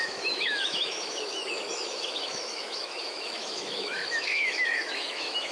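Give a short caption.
Several songbirds chirping and twittering in quick, overlapping calls, over a steady high-pitched insect drone.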